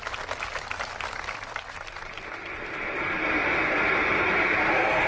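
Audience applauding: scattered hand claps at first that thicken into steady, louder applause about halfway through.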